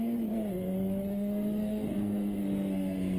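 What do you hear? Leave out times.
Honda CBR600RR inline-four engine pulling away. After a low rumble.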